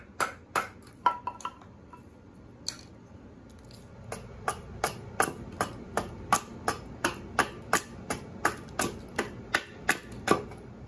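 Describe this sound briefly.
Husqvarna carpenter's axe chopping a scrap-pine spoon blank stood on a wooden log.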